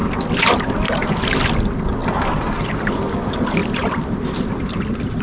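Wind on the microphone and water lapping against the side of a small boat drifting through lake reeds, with a few brief slaps or brushes against the hull.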